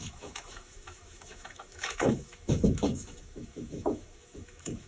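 Soft handling sounds of cotton rope being pulled and knotted on a rope-wrapped frame: light rustles and small clicks, with a louder low sound about two to three seconds in.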